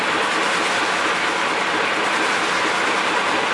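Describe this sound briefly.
Large horizontal disc sander running, with the edge of a laminated wooden drum hoop held flat against its spinning abrasive disc: a steady, loud sanding noise.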